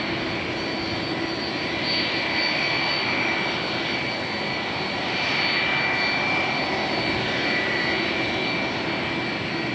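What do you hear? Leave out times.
Boeing 777 jet engines whining at low thrust as the airliner taxis and turns.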